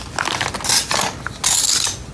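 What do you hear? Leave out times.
Dry, crunchy pressed powder crackling as it is crumbled by hand and the whole block is handled, with faint crunches and scrapes.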